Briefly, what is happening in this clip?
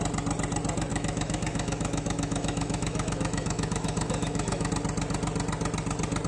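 An engine running steadily at idle with a fast, even chugging pulse.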